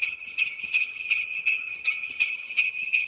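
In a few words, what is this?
sleigh bells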